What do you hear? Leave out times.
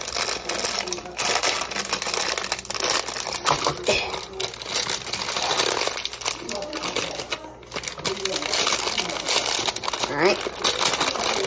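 Packaging crinkling and rustling as someone struggles to open it, with scattered small clicks.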